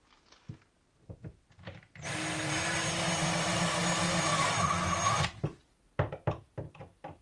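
Handheld power drill running steadily for about three seconds, starting about two seconds in, driving a screw to fix a bracket. A series of short clicks and knocks follows.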